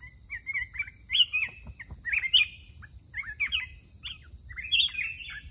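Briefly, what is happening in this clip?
Motorbike engine running on a dirt track.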